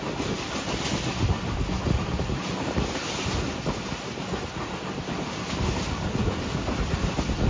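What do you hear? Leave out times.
Train running at speed on the rails: a steady rumble with the clickety-clack of wheels over rail joints.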